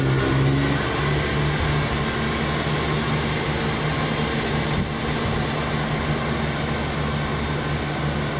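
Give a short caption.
Chiltern Railways Class 168 diesel multiple unit pulling away from a stand, its underfloor diesel engines droning loudly under power.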